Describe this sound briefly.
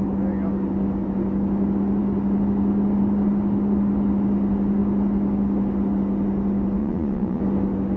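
Tow boat's engine running at a steady speed under load, a constant loud drone whose pitch wavers only slightly.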